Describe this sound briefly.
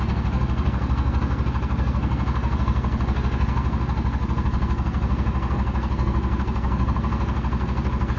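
Engine of a wooden lake boat running steadily underway, with a fast, even chugging beat.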